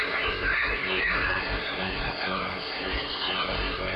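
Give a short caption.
Wild bird calls.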